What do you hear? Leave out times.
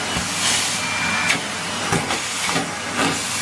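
Henry canister vacuum cleaner running steadily with a loud airy hiss and low hum, its nozzle on a carpet covered in shredded paper.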